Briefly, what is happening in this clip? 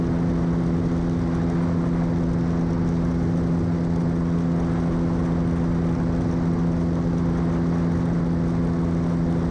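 Motorcycle engine running at a steady cruising speed, its even engine note holding one pitch, under constant wind rush on the bike-mounted microphone.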